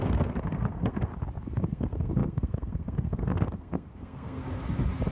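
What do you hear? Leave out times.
Wind buffeting the microphone on a Boston Whaler 230 Vantage running at speed, with the rush of water and its outboard motor underneath.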